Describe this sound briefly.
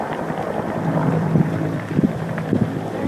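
A steady low engine drone with wind noise on the microphone.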